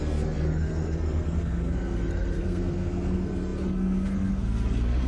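Steady low rumble with an engine-like hum, like a motor vehicle running, cut off abruptly just before the end.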